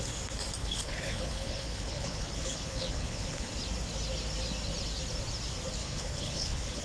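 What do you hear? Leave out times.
Outdoor ambience of many small birds chirping and singing over a low steady rumble, with a faint wavering call repeating over and over through most of it.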